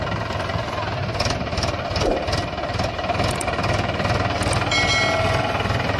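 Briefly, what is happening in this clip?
Mahindra 575 DI tractor's four-cylinder diesel engine running under load as the tractor drives over soft, muddy ground, a steady rhythmic chugging clatter.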